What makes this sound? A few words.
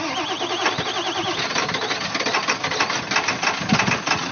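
diesel engine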